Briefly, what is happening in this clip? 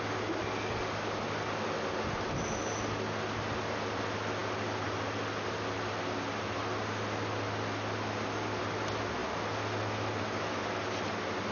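Steady hiss with a low steady hum: background noise of the room and recording, with no distinct event.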